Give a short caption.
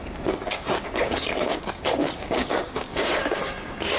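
Close-miked eating of spicy braised fish.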